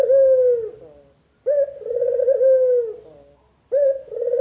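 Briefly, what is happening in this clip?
Male puter lokal, a ring-necked dove, cooing.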